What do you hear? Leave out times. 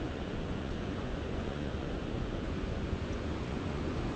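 Steady, even rush of fast river water churning out below a dam.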